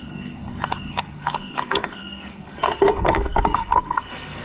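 Clatter aboard a fishing boat: scattered sharp clicks and knocks, then a louder cluster of knocks about three seconds in. A bird calls short falling notes in the background.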